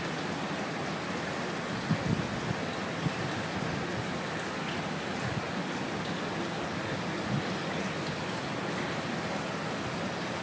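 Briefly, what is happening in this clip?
Aquarium air stone bubbling: a steady rush of air bubbles rising and breaking at the water surface.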